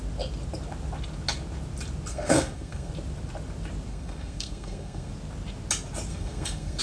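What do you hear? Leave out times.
Close-up chewing of braised pork belly: wet mouth smacks and clicks at irregular intervals.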